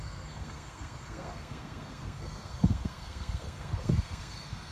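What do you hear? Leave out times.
Electric ducted fan of a radio-controlled model jet in flight.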